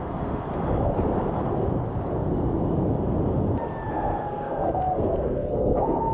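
Whitewater rapid rushing and breaking around the kayak's hull, close and loud as the boat runs through it. From about three and a half seconds in, a thin high tone rides over the water noise, wavering and bending up and down in pitch.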